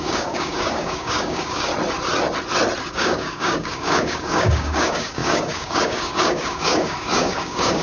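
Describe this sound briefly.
Fingers scratching and rubbing across the surface of a cutting board.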